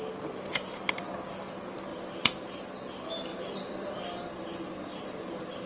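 Small sharp clicks from handling a pen and a plastic circuit box: three clicks in the first two and a half seconds, the last the loudest, over a faint steady hum, with a few faint high chirps about three to four seconds in.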